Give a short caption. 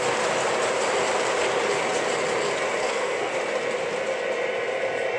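Lionel O-gauge Union Pacific diesel locomotive running along model railroad track: a steady rolling clatter of wheels on rail with gear and motor whir, easing off slightly.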